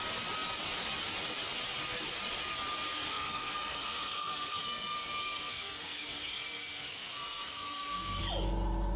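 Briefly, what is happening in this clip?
Pneumatic angle grinder running free on compressed air, a loud even hiss with a faint whine, draining the compressor's tank.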